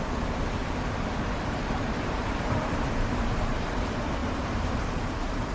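Steady road noise of a car being driven: tyre and engine rumble, mostly low in pitch, with a faint steady hum.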